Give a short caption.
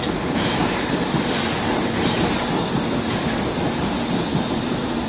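London Underground S7/S8 Stock train pulling away from the platform. Its traction motors give a whine that rises in pitch as it accelerates, under the rumble and clatter of wheels over rail joints.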